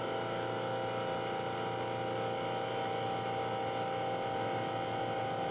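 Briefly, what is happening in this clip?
A steady hum made of several even tones over a faint hiss, broken by a few faint single clicks.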